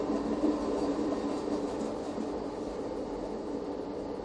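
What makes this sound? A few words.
electric railcar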